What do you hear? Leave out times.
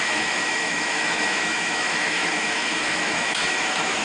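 Vacuum cleaner running steadily with a high whine, with a few sharp knocks.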